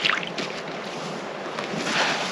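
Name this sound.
water splashing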